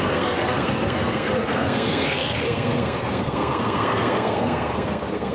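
A moving vehicle's engine and road noise heard from inside the cabin, a steady rumble.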